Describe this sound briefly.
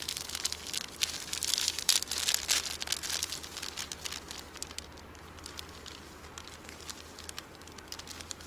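Dry, crumbly fishing groundbait pouring from a crinkling plastic bag into a bucket.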